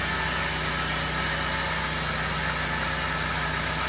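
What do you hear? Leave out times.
An engine idling steadily: an even drone that holds one pitch.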